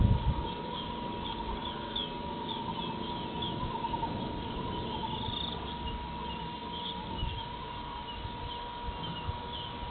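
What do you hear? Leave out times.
Outdoor dusk ambience of insects and birds calling: many short high chirps over a steady high tone.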